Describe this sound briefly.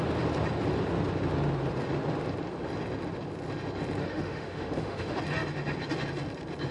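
Supercharged 3800 V6 in a Pontiac Fiero heard from inside the cabin as the car slows after a drag-strip pass.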